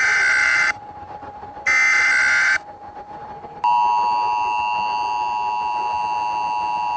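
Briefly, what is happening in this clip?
Emergency Alert System tones.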